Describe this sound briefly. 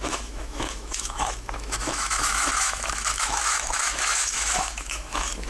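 Close-miked crunching and chewing of spoonfuls of shaved ice topped with green powder: a dense, continuous run of crisp crackles and bites.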